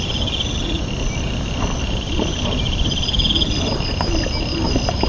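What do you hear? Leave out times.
Night insects chirping.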